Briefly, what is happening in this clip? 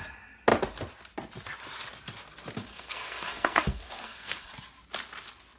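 Unboxing handling noise: a cardboard box and styrofoam insert rustling and knocking as a portable speaker is lifted out by its strap.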